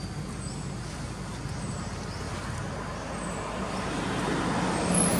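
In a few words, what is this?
traffic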